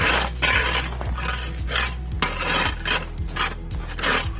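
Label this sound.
ice scraper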